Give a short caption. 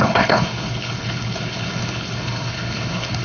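Stir-fry vegetables sizzling quietly in a hot pan.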